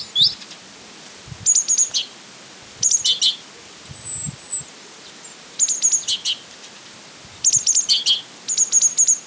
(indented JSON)
{
  "title": "Marmashen Monastery Rd, Vahramaberd, Armenia - Monastery at Marmashen under fresh snowfall",
  "date": "2016-02-19 10:40:00",
  "description": "The abandoned monastery at Marmashen, Armenia, under fresh snowfall.",
  "latitude": "40.84",
  "longitude": "43.76",
  "altitude": "1536",
  "timezone": "Asia/Yerevan"
}